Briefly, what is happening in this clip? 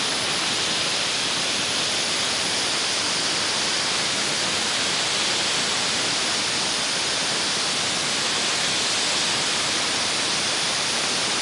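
Dry-ice blasting gun running steadily, a loud, continuous high hiss of compressed air driving dry-ice pellets at the machine.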